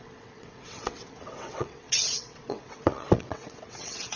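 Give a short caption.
Paperboard smartphone retail box being opened by hand: scattered taps, clicks and short scrapes as the lid and inner tray slide against each other.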